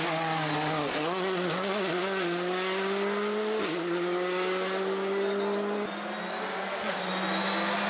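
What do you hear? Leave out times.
Rally cars driven flat out past the spectators, their engines revving hard and climbing through the gears with clear drops in pitch at each shift.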